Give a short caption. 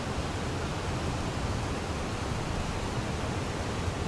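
Steady, unchanging hiss spread evenly from deep to high pitches, with no beat, tune or separate events: a masking noise track of the kind subliminal recordings use to cover quiet affirmations.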